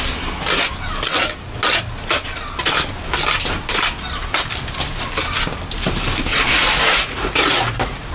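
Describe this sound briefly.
Masonry work: a steel trowel clinking and scraping against concrete blocks and mortar as blocks are handled and laid. The work makes a run of sharp taps and scrapes.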